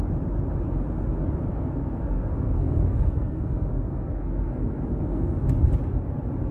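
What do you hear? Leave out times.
Steady low road and engine noise heard from inside a moving car's cabin.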